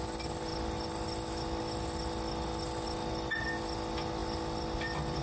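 Crickets chirping in a fast, even pulsing trill over a steady low drone of several held tones, with a short sharp blip about three and a half seconds in and another fainter one near the end.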